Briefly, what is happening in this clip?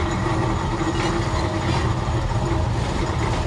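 Belt-driven metal lathe running with a steady low hum.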